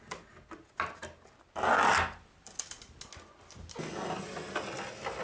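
Light knocks of a metal straightedge being handled, and a brief louder rustle about one and a half seconds in. From about three and a half seconds in, a pencil scratches steadily along the straightedge on wood as a line is marked.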